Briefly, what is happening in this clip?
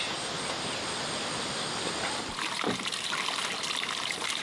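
Water trickling and splashing steadily.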